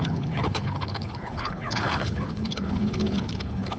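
A few light metal clicks and taps as scooter muffler mounting bolts are fitted and threaded in by hand, over a low background murmur.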